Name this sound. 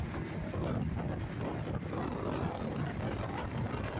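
motorcycle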